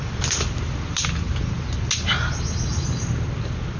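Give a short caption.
A wood fire under a wok, a low steady rumble with three sharp cracks.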